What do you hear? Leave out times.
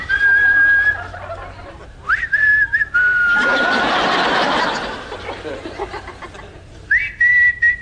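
A man whistling a tune in three short phrases of held notes, with pauses between them.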